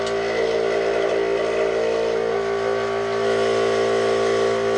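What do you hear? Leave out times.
Electric scroll saw running steadily while thin 5 mm plywood is fed through its blade, with a rougher cutting sound that comes and goes over the motor's hum.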